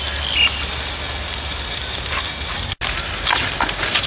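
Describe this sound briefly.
Whole pig spit-roasting over a charcoal fire.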